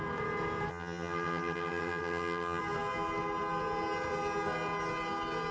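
Several car horns honking in long, overlapping held blasts as a convoy of cars drives past, the tones shifting between pitches as different horns come and go.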